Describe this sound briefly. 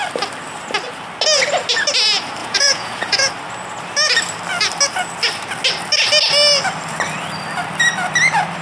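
Dog squeaker toys squeaking as dogs chew them.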